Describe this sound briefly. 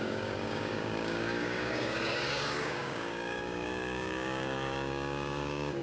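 Motorcycle and diesel bus engines heard from a motorcycle riding close behind an intercity bus, with the wind and road noise of riding.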